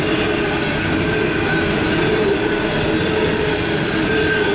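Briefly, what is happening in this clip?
Coal train hopper wagons rolling past at close range: a steady, loud rumble of wheels on rail with drawn-out wheel squeal, and short high-pitched screeches a few times.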